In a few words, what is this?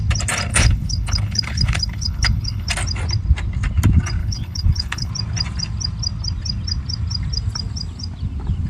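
animal call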